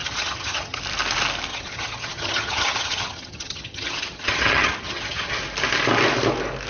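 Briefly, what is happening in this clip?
Thin clear plastic parts bag crinkling as it is handled and opened by hand.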